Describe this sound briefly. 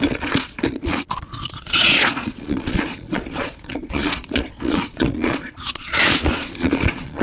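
Close-miked crunching and chewing of crisp, seasoned fried balls: repeated bursts of crackly bites with quieter chewing in between.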